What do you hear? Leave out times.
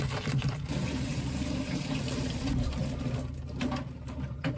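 Food-preparation handling sounds at a kitchen counter: scattered knocks and clatter.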